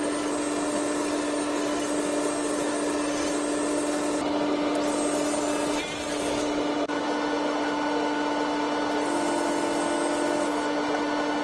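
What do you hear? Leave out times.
A jointer running, its cutterhead shaving a hardwood board in repeated passes.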